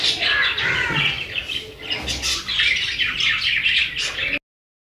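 Birds chirping over a light crackle of breaded chicken cubes deep-frying in oil; all sound cuts off suddenly near the end.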